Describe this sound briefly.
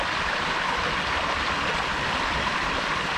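Stream flowing and babbling in a steady, even rush of water.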